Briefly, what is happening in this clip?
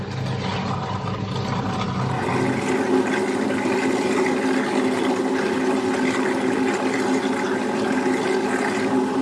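Half-horsepower garbage disposals running and grinding a mix of food scraps, with tap water running into the sink.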